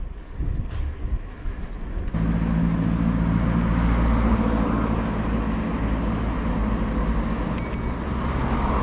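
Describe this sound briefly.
Road traffic heard from a moving bicycle.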